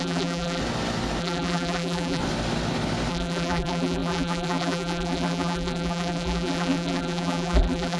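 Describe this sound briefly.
Carrier Gemini heat pump outdoor unit running, its two three-bladed condenser fans blowing air. The sound is a steady rush of air over a steady hum made up of several tones.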